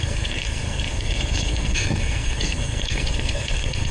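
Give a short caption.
Irregular rattling and knocking from a motor scooter and its mounted camera jolting over a rough dirt road, over a steady low rumble.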